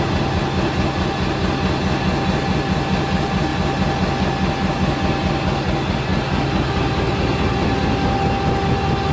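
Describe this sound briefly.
Five-colour vacuum-transfer flexo printer slotter die cutter running.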